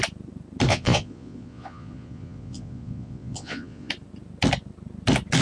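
Typing on a computer keyboard: short, sharp key clicks in irregular pairs and small groups, the loudest pair about five and a half seconds in.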